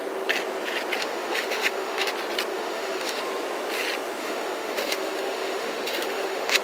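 A snow shovel scraping snow off pavement in a dozen or so short, sharp strokes, the loudest near the end, over a steady background rush.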